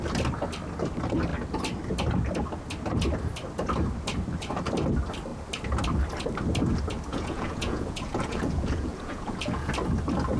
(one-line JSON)
{"title": "Lithuania, Paluse, on yacht's wharf", "date": "2012-09-09 16:20:00", "description": "squeaking pontoons and whipping ropes on a yacht", "latitude": "55.33", "longitude": "26.10", "altitude": "138", "timezone": "Europe/Vilnius"}